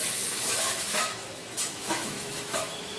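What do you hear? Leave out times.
Irregular metallic clanks and knocks at a borewell drilling rig, about a dozen with no steady rhythm.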